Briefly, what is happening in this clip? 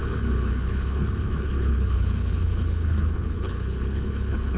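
Stels Guepard 850 ATV engine running as it is ridden off-road, its engine speed rising and falling.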